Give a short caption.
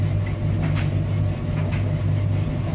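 A steady low hum throughout.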